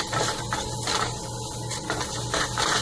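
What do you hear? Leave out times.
Wooden spatula scraping and knocking against a nonstick kadhai as thick peda dough is stirred and pressed around the pan without pause, in irregular scrapes and taps over a steady low hum. The mixture has cooked to a soft dough that no longer sticks to the pan.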